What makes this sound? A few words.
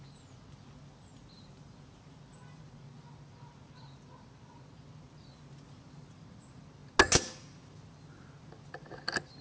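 air rifle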